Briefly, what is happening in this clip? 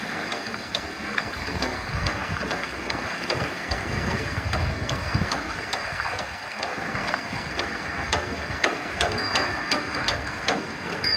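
Bullock-driven Persian wheel turning over a well: a steady clatter of its iron gearing and chain of metal buckets, full of fine rapid clicks, with water splashing as the buckets tip out.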